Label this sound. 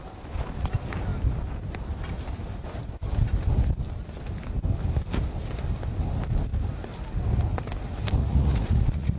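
street ambience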